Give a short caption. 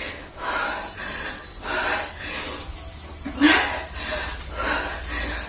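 A woman breathing hard from exertion during a dumbbell workout.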